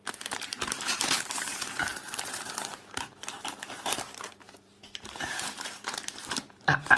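Brown paper and plastic packing tape on a parcel crinkling, rustling and tearing as it is cut with scissors and pulled open by hand, in irregular bursts.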